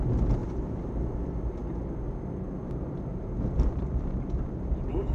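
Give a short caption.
Car driving along a road, heard from a dashcam inside the cabin: a steady low rumble of engine and tyre noise, with a few brief knocks or rattles.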